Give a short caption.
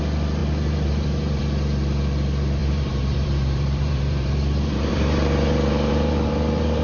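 Shacman F3000 truck's diesel engine pulling on the road, heard from inside the cab.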